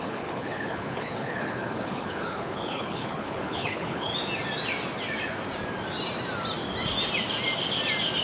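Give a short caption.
Many short bird chirps over a steady rushing background noise.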